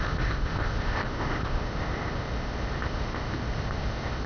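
A dog splashing through shallow river water at the start, then low water noise with three sharp knocks about a second in, the middle one loudest.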